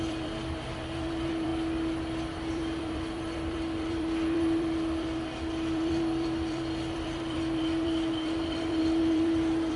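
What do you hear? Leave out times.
Coffed SR5 5 kg coffee roaster running: a steady mechanical hum carrying one strong held tone.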